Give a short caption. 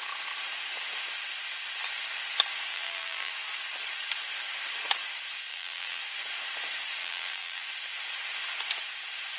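Steady hiss with a faint, steady high whine. A handful of sharp small clicks and taps are scattered through it as a graphics card, its heatsink and small tools are handled on a desk.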